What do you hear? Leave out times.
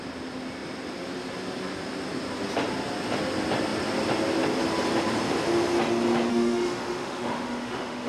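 EF65 electric locomotive pulling away with a train of blue passenger coaches.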